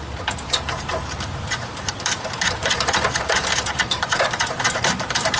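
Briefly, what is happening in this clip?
Socket ratchet clicking in quick, uneven runs of small ticks.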